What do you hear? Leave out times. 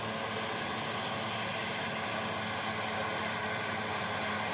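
New Holland FX28 self-propelled forage harvester chopping standing corn: a steady engine and machinery drone that grows gradually louder as it approaches.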